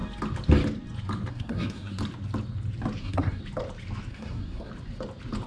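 Newborn greyhound puppy making short squeaks and grunts, a few a second, with a louder one about half a second in.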